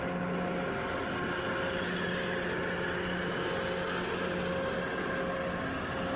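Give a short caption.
Steady engine drone from the passing container ship and its tug: a hum of several steady tones over a hiss, fluctuating slightly.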